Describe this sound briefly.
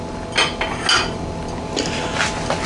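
A knife and plate clinking and knocking as slices of bread are served.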